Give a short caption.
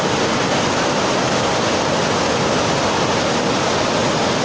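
Steady rush of water from a waterfall plunging into its pool and the stream tumbling over boulders below it.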